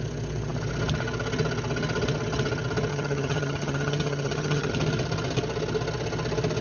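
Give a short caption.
Scroll saw running, its fine reciprocating blade cutting through a dark hardwood board.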